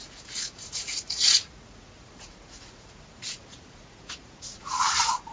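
A kitchen knife blade slicing through paper strips: several short, light scraping swishes, the loudest right at the start and another near the end.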